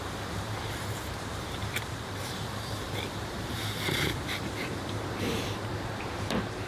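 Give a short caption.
Steady outdoor background noise, like distant traffic.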